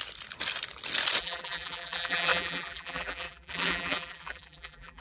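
Clear plastic packaging bag crinkling and tearing as it is slit and pulled open with a utility knife, with a sharp snap about a second in and a second short rustle around four seconds.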